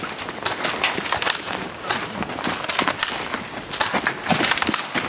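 Airsoft guns firing, a run of sharp, irregular cracks, several a second.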